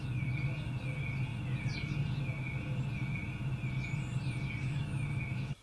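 Outdoor ambience: birds chirping over a steady low hum, with a continuous high warbling tone that wavers evenly up and down. It all cuts off abruptly near the end.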